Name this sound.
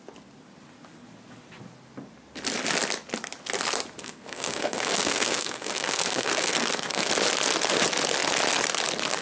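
packaging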